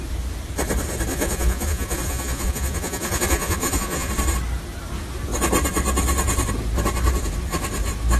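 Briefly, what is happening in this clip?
Graphite pencil scratching across paper in rapid short shading strokes, faint, stopping briefly a few times as the hand lifts.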